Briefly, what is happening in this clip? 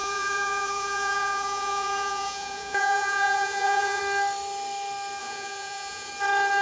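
CNC router spindle running with a steady high whine while a single-flute end mill cuts a metal part.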